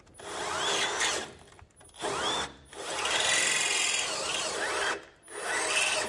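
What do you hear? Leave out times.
Small cordless grinder running in about seven short bursts, speeding up and winding down each time, as its bit is worked through a tight sway-bar end-link mounting hole to enlarge it so a larger bolt will pass through.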